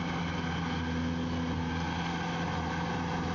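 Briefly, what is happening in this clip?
Bobcat T750 compact track loader's diesel engine running steadily at a constant pitch as the machine pushes through brush.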